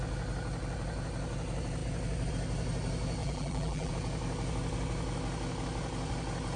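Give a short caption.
BMW X5 (E53) V8 engine idling steadily, heard from beneath the car close to the exhaust pipes and catalytic converters.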